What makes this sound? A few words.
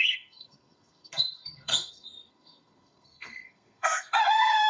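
chicken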